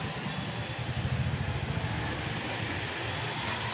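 Steady outdoor noise with a heavy, unsteady low rumble.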